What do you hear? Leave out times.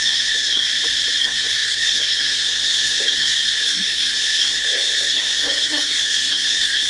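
Steady, unbroken insect chorus, a continuous high-pitched buzzing drone of many insects at constant level.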